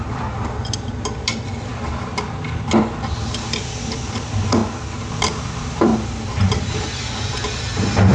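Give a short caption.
Hands fitting a sensor-faucet solenoid valve onto its braided supply hose: scattered light clicks and taps of metal parts.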